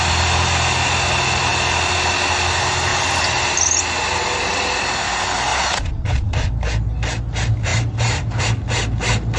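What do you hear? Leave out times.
Cordless drill driving screws into a timber support board.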